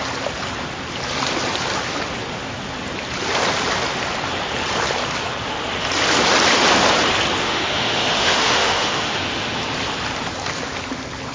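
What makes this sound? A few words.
noise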